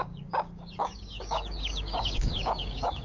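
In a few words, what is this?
chicken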